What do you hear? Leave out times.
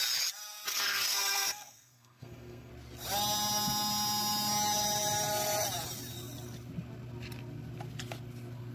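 Homemade mini grinder, driven by a 12 V car power-window motor, grinding a steel rod with an abrasive disc.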